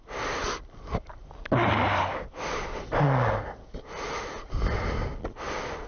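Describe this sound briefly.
A man breathing hard and sighing, out of breath and exhausted from heavy exertion.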